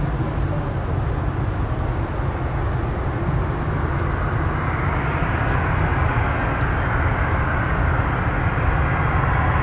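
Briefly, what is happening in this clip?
Boeing 767-300 jet airliner on final approach: a steady low rumble.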